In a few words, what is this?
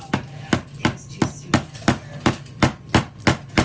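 knife chopping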